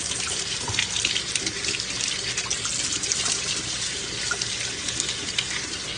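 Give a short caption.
Kitchen tap running a steady stream into the sink as greens are rinsed by hand in a metal strainer, with a few light clicks and knocks from the handling.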